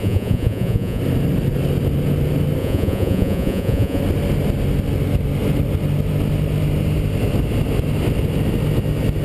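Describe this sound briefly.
Sport bike engine running at speed under a steady rush of wind and road noise, heard from the bike itself.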